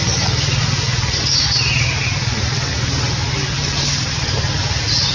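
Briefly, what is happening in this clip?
Steady low mechanical rumble, like a running engine or traffic, with a few short, faint high chirps scattered through it.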